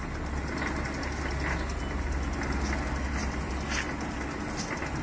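Sonalika DI 745 tractor's diesel engine being turned over by hand-spinning the jacked-up rear wheel, a low rumble that swells and then eases without the engine catching.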